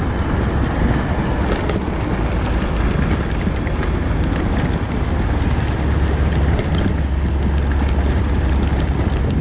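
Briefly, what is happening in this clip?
Wind buffeting the microphone of a camera on a moving electric wheelchair bike attachment, a steady low rumble with road noise from the ride.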